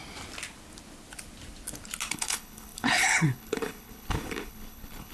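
A person chewing a crunchy seaweed biscuit, with a few sharp crunches about two seconds in. About three seconds in comes a short, loud vocal sound falling in pitch, and a little later a single dull thump.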